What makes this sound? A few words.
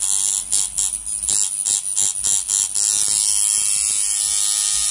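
tattoo machine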